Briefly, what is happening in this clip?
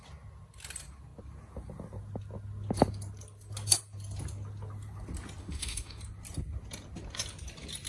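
Metal chains, rings and buckles on a mule's leather work harness jingling and clinking as the harness is unbuckled and taken off, with scattered knocks throughout.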